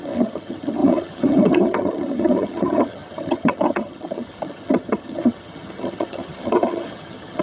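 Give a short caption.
Irregular handling noise of cables and small clutter being picked up and sorted on a workbench.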